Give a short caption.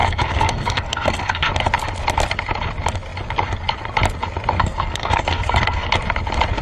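Mountain bike climbing a rough dirt track: a constant clatter of rattling bike parts and tyres crunching over sand and stones, over a steady low rumble.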